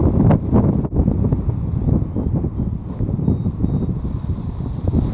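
Wind buffeting a helmet-mounted camera microphone during a low paraglider flight in turbulent air, a loud uneven rumble. Near the end a few sharp scuffs and knocks as the pilot comes down into tussock grass.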